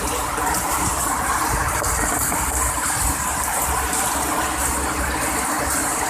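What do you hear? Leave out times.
Heavy rain falling steadily, an even rushing hiss.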